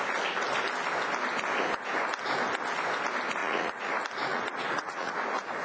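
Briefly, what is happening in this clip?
Audience applauding.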